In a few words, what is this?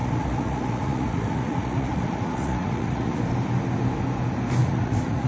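machine hum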